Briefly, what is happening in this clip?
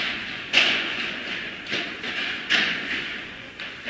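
Padel rally.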